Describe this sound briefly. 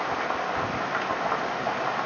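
Chicken soup at a rolling boil in a stainless steel saucepan on an induction cooker: a steady bubbling with a few faint pops.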